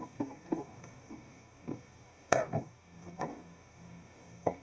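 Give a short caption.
Light clicks and taps of a metal laptop drive caddy, a solid-state drive and small screws being handled and screwed together with a hand screwdriver.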